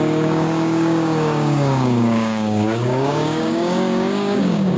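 Suzuki four-wheel drive's engine revving hard under load as it climbs a muddy bank with the wheels spinning. The revs hold high, dip about halfway through, climb again, then drop near the end.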